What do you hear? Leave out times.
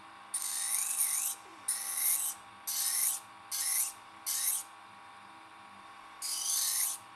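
A power grinder runs with a steady motor hum while a steel knife blank is pressed to it in repeated passes.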